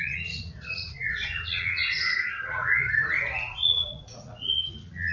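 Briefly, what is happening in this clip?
Songbird singing a fast, varied run of chirped and whistled phrases, almost without pause.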